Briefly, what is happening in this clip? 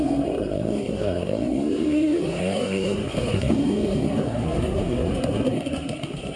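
Dirt bike engine running under throttle while riding.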